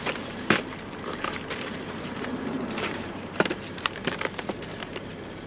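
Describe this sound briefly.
Scattered plastic clicks, knocks and rustling as a single-serve pod coffee maker and its water tank are handled and a coffee bag is opened, over a steady low hum.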